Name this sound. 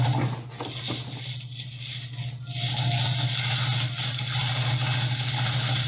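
plastic wrapping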